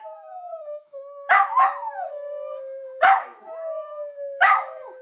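Small white terrier howling in a long wavering note that slowly falls in pitch. The howl is broken by sharp, loud barks about every second and a half.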